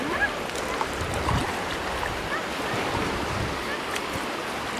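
Shallow sea water washing and lapping, with soft sloshes from wading and faint far-off voices.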